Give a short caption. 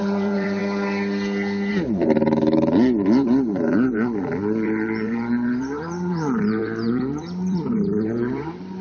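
1995 MasterCraft Wetjet Duo ZX300 personal watercraft engine running under way. Its pitch holds steady.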